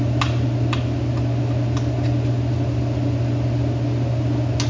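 Steady low mechanical hum, with a few faint light clicks over it.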